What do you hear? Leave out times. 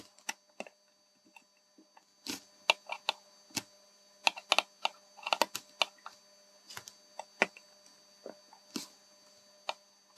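Irregular light clicks and taps of fine metal tweezers and a soldering iron tip on a small circuit board and the bench while tiny surface-mount LEDs are hand-soldered, over a faint steady electrical hum.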